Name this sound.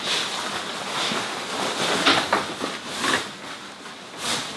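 fabric cover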